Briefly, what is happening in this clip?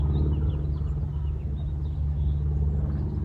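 Steady low drone from an unseen motor or machine, with faint bird chirps scattered over it.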